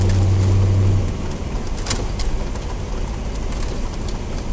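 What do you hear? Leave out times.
Pontiac Trans Am KITT replica's engine running on the move, heard inside the cabin, its rumble swelling and easing with the throttle, with a few sharp clicks.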